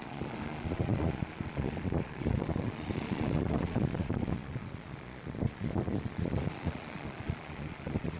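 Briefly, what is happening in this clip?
Heavy ocean swell breaking into surf and washing up the beach, mixed with strong gusts of wind buffeting the microphone.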